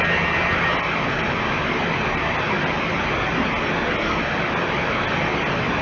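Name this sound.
background noise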